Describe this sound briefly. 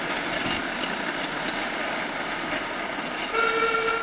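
A pair of Class 08 diesel shunters running away along the line, engines running and wheels clattering over the rail joints, fading steadily as they recede.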